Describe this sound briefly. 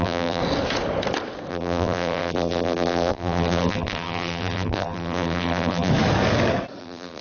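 Skateboard wheels rolling on concrete.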